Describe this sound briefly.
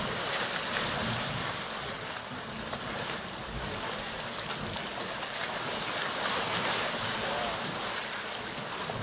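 Geyser inside a cave steaming and churning its water, a steady rushing noise that does not let up.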